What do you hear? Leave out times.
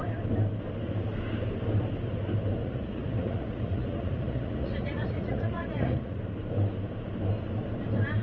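Steady running noise inside a carriage of a JR East E257 series limited express electric train at speed: a constant low hum over the rumble of the wheels on the rails.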